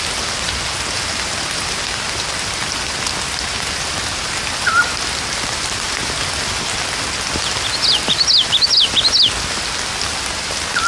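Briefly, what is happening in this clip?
Steady rain falling on garden foliage.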